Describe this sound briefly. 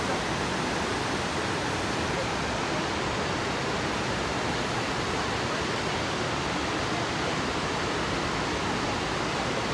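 Fukiwari Falls, a broad waterfall spilling over a wide rock shelf, making a steady rushing of falling water that never changes in level.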